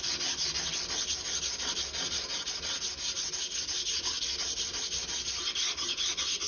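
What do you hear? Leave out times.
Steel scissor blade rubbed on a sharpening stone in rapid back-and-forth strokes, a steady gritty rasping.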